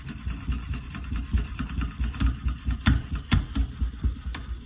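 600-grit diamond stone on a KME guided-rod sharpener stroked back and forth along an AUS-10 steel knife edge: a continuous scratchy rasp of repeated short strokes, with a few sharp ticks in the second half. This is the mid-grit stage of the progression, refining the scratch pattern left by the 300-grit plate.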